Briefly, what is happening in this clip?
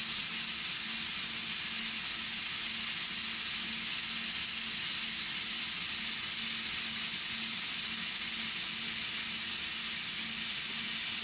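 Disco DAD3350 dicing saw running: a steady hiss with a high whine, over a faint low hum that pulses evenly.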